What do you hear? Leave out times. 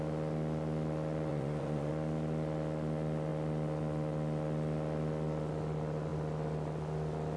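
Light aircraft's piston engine and propeller running steadily in cruise flight, heard from aboard the plane.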